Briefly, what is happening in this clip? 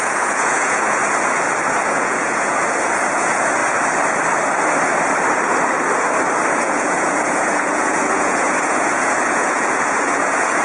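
Harsh wind noise on a bike-mounted camera's microphone, a steady rushing hiss, mixed with water swishing as the bicycle rides through floodwater.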